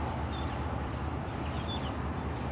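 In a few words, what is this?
diesel locomotive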